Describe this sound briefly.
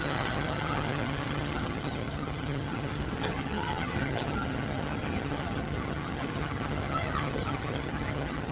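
People's voices calling out over a steady background rumble.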